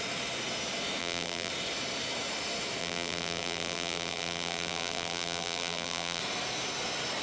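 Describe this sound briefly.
Twin General Electric CF6-80E1 turbofans of an RAAF Airbus A330-200 MRTT running at taxi power, a steady jet whine with several thin, high whistling tones over a loud rush.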